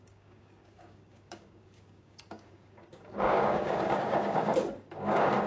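Domestic sewing machine stitching through a rice-filled fabric heat pad in two runs, starting about halfway in, with a brief pause between them. Before that there are only a few faint clicks.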